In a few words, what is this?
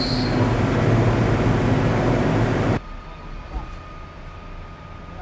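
vehicle engine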